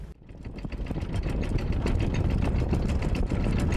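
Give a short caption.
A sailboat's auxiliary engine running steadily under way with a fast, even beat.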